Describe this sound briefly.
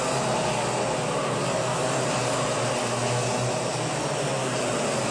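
A field of two-stroke racing kart engines running together on the circuit, with several engine notes sliding up and down as the karts accelerate and lift off.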